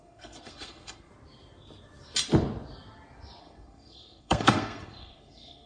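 Two sharp plastic knocks about two seconds apart from a Beko washing-machine door assembly being handled, after some light rustling and clicking. Birds chirp faintly in the background.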